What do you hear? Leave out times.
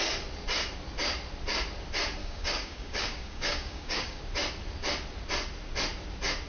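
Kapalabhati yoga breathing.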